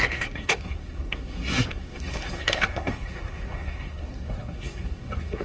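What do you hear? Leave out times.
People biting and chewing a crispy fried chicken sandwich: scattered crunches and crackles.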